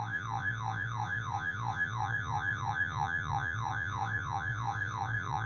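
A weather radio's built-in alert siren sounding, a pitch that rises sharply and falls again about three times a second, over a low steady hum. It signals that the radio has received a NOAA Weather Radio Required Weekly Test.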